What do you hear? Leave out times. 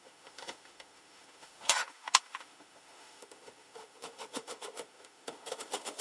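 Screwdriver work and handling on a metal radio chassis.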